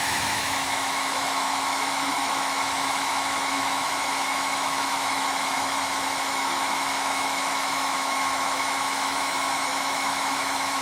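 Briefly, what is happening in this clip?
Small electric blower running steadily, a motor hum with a rush of air, blowing on a wooden whirligig to spin its propeller.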